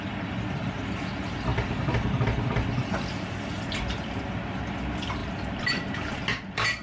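Tap water running steadily into a sink while dishes are washed by hand, with a few sharp clinks of plates in the last couple of seconds.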